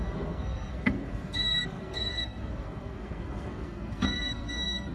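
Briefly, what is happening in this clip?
3D printer running its auto-leveling routine.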